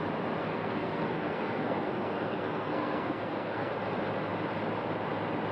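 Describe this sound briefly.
Two Lamborghini tractors, a Formula 115 and a Racing 165, running steadily under load as they pull a seven-furrow plough through the soil.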